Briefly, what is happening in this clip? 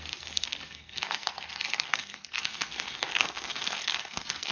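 Plastic packaging and a rain jacket crinkling and rustling without a break as the package is opened and the jacket handled, a dense run of small crackles.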